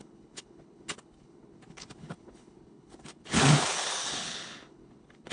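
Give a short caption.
Cordless screwdriver running in two spells.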